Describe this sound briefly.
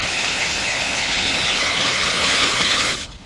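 Water gushing from an automatic livestock waterer's float valve into its plastic trough as it fills.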